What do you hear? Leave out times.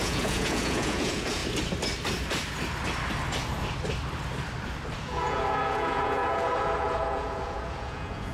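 Passenger cars rolling past with clickety-clack over the rail joints.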